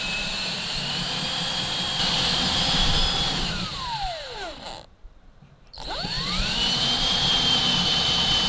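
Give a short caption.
Cordless drill boring plug-weld holes through a steel floor-panel flange.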